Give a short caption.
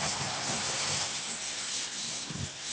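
Gas torch flame hissing steadily as it singes the hair off a beef head.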